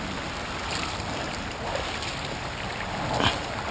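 Shallow creek water being stirred and splashed by hands and a dip net while wading, with wind buffeting the microphone. A short, sharper splash or knock comes about three and a half seconds in.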